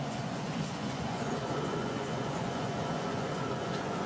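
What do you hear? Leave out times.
Steady whirring mechanical noise of an automatic shirt-ironing machine running.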